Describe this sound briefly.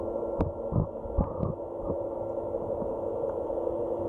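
Underwater sound picked up by an action camera in its waterproof housing.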